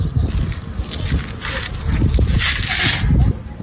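Clothing and car seat rustling with soft low thumps as a person climbs into a car's driver seat, with two short brushing rustles about halfway and near the end.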